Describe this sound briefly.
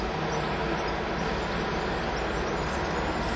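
Diesel locomotive running at low speed as it approaches and passes along the line, its engine note steady and growing louder throughout.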